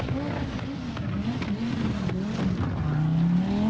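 Audi Quattro rally car's turbocharged five-cylinder engine driven hard on a gravel stage, its pitch rising and dipping as the driver works the throttle and gears, then climbing steadily in the last second as it accelerates.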